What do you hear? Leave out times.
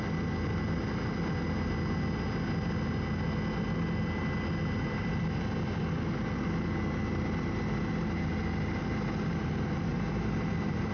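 Helicopter in flight heard from inside the cabin: a loud, steady drone of rotor and turbine engine with a steady high whine over it.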